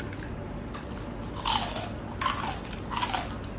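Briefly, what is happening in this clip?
Close bites and chewing of crisp, crunchy food: a run of sharp crunches.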